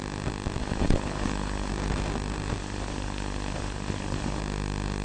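A steady low hum made of evenly spaced tones, with one sharp knock about a second in.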